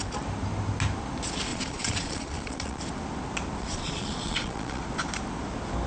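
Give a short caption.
Wooden spoon stirring a thick peanut-powder mixture in a small glass bowl.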